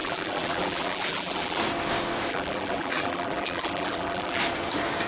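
Room tone with a steady hiss and a faint steady hum, broken by a few light clicks or knocks, the sharpest about two and a half seconds in.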